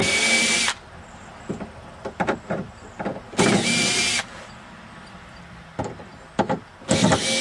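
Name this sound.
cordless drill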